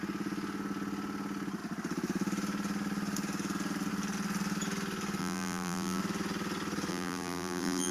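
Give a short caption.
Small engine of a custom off-road mud mower, a lawn tractor on big knobby tyres, running under load as it is driven over rough, grassy ground.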